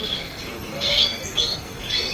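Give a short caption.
Many caged European goldfinches twittering and chirping in quick short calls.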